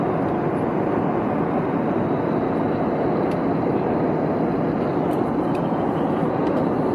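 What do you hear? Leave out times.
Steady cabin noise of an Airbus A320neo at cruise: an even rush of engine and airflow noise heard from inside the cabin.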